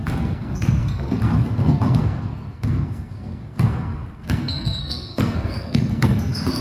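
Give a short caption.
Basketball bouncing on a hardwood gym floor, with running footsteps and several short, high sneaker squeaks, echoing in the gym.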